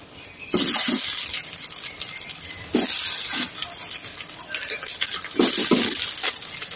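Hot oil sizzling in a nonstick frying pan as pieces of steamed semolina-and-yogurt cake are laid in one by one. Four sudden bursts of sizzling, one as each piece lands, each settling to a softer hiss.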